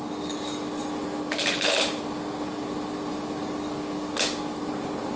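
Small stones rattling briefly inside a plastic bottle as they are shaken to wash them, a short clatter about one and a half seconds in and a single click later, over a steady low hum.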